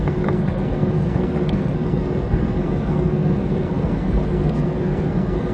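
Steady cabin noise inside an Airbus A320 taxiing: a constant drone from the engines and air systems, with a low hum and a fainter, higher whine held at one pitch.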